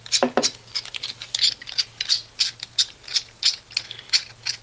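A gimbal controller's screw-on fitting being turned by hand, giving short, sharp squeaky clicks about three or four a second as the thread is tightened. There is a brief duller knock about half a second in.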